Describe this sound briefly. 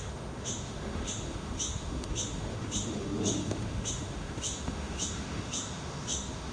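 Birds chirping faintly.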